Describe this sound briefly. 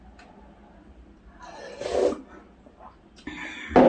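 Tableware and eating sounds: light spoon clicks against bowls.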